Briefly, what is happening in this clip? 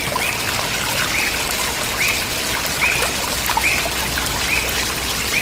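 Grey-headed kite calling.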